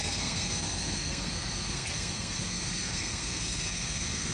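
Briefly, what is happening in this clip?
Diesel engine of a Hitachi Zaxis 225 tracked excavator idling steadily, a low even engine note with a steady high whine over it.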